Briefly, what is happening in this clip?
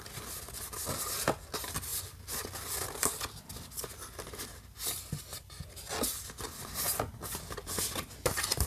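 Stiff glossy art cards being flipped and shuffled through by hand: a run of irregular card-stock clicks and slides.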